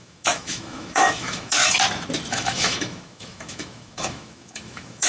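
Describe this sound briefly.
Steel serving spoon scraping and clinking against a steel kadai and steel dishes while curry is ladled out: a run of sharp metallic clinks with softer scrapes between them.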